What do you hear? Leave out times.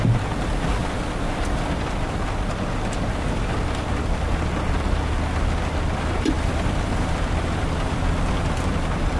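Steady tyre and road noise from a car driving on a wet highway, heard from inside the cabin, with rain on the windshield.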